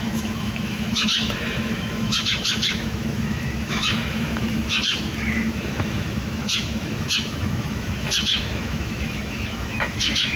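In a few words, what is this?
cat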